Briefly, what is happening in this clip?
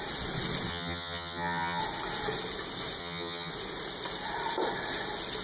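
Hot oil sizzling steadily in a stainless steel frying pan of breaded squid rings.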